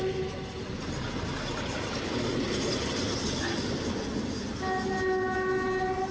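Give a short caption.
State Railway of Thailand diesel railcar train passing close by.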